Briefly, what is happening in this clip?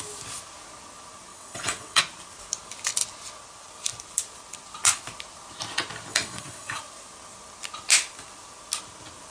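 Plastic K'nex rods and connectors clicking and snapping together as they are fitted by hand: scattered sharp clicks.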